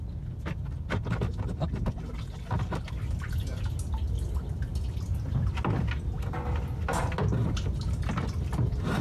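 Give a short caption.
Hands and tools working the old radiator loose in a BMW E46's engine bay.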